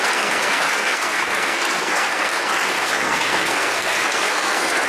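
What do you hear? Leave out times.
A brief hush.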